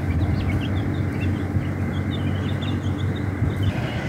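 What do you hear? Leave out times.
Young chickens peeping faintly.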